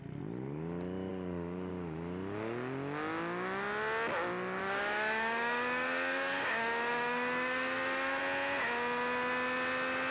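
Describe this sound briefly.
Yamaha MT-09's 847 cc three-cylinder engine accelerating hard through the gears.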